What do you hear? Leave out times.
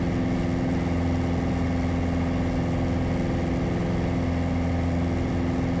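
Piper PA-28 Warrior's four-cylinder Lycoming engine and propeller running steadily at a constant pitch in flight, heard from inside the cockpit.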